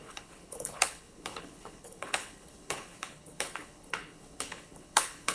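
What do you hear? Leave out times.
Black spoon knocking and scraping against a plastic cutting board as chopped tomato is pushed off into a pot.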